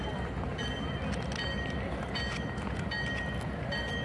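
Distant train bell ringing at a steady pace, about one stroke every 0.7 seconds, over a low, steady rumble.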